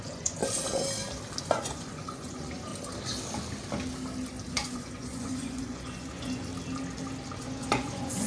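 Curry being served with a wooden ladle from a clay pot into a steel bowl: soft scattered clicks and knocks with wet scooping of the gravy. A faint steady hum runs underneath.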